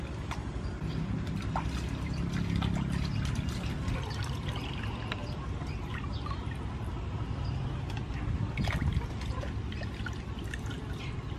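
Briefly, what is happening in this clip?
Water splashing, trickling and dripping as pieces of raw oxtail are washed and rubbed by hand in a large aluminium basin of water, with scattered small splashes over a low steady rumble.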